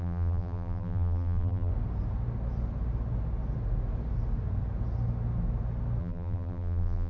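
Steady low rumble of background noise, strongest in the bass, with no speech.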